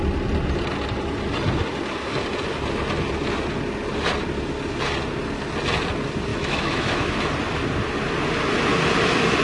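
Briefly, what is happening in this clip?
Light diesel dump truck running as its tipper body is raised.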